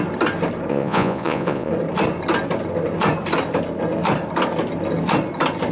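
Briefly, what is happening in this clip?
Steel strip packing buckle making machine running.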